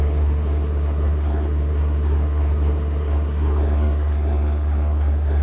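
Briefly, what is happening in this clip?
John Deere 325G compact track loader's diesel engine running steadily, with a constant low hum and no revving. It is running with its cleaned diesel particulate filter refitted, the reduced-throttle fault cleared.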